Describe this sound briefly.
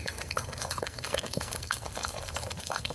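A dachshund licking and mouthing a wet newborn puppy to clean it just after whelping: soft, irregular wet smacks and clicks.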